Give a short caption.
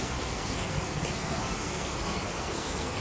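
Heavy rain pouring onto a street and tiled pavement: a steady hiss, with a low rumble underneath.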